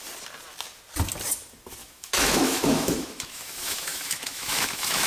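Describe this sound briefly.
Clear plastic bag rustling and crinkling around a helmet as it is lifted out of a cardboard box and handled.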